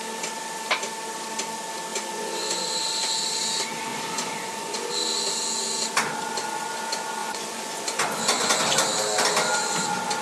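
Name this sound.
sawmill machinery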